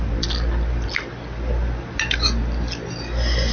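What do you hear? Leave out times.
Someone eating noodles: soft chewing and mouth clicks, with a metal spoon clinking against the bowl several times.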